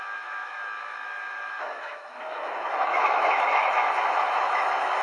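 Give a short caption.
Sound decoder of a Piko H0 V 211 model diesel locomotive playing through its small loudspeaker: the diesel engine sound idles.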